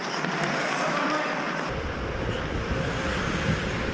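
Ice hockey play heard through a camera microphone: a steady noisy hiss of skates and play on the rink. About two seconds in, a deeper rumble cuts in abruptly as the footage switches to another camera.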